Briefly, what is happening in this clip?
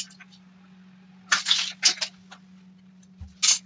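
Red plastic tape film being handled, pulled and snipped with scissors: scattered crinkles and sharp clicks.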